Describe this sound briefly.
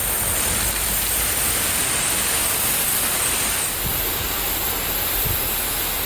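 Steady outdoor background noise, a soft even hiss like light wind and rustling.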